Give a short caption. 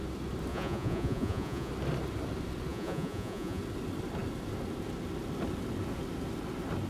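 Rain hitting a moving car's windshield and roof, heard from inside the cabin over a steady low rumble of tyres on wet road and the engine.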